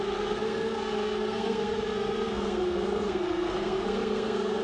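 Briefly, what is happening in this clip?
FPV racing quadcopter's 2500 kV brushless motors and propellers, heard from the onboard camera, whining with a pitch that rises and falls constantly with the throttle.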